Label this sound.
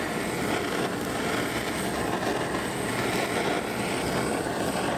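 blowtorch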